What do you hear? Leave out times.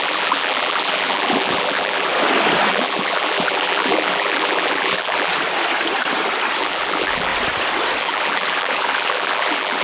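Small shallow stream running over a gravel riffle, a steady rush of water, with a few sharp clicks and two or three short low thumps.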